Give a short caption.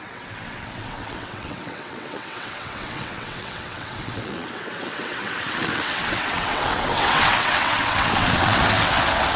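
Boeing 747-400 freighter on final approach.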